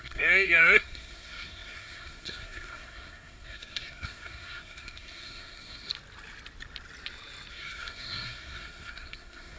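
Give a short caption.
Kayak paddle strokes and water splashing and trickling along the hull as the kayak moves down the river, with small scattered splash clicks.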